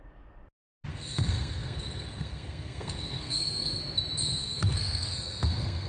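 Basketball bouncing on a hardwood gym floor during a game: a few sharp bounces over the steady din of a large hall, with a thin high whine running over it. The sound drops out completely for a moment about half a second in.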